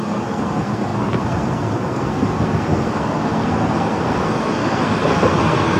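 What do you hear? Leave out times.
Motor-vehicle noise getting steadily louder as an engine approaches.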